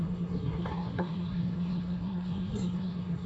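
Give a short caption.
Outdoor ambience at a bird feeder: faint high bird chirps and a few sharp taps.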